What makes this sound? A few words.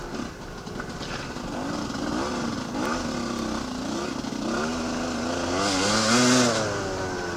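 dirt bike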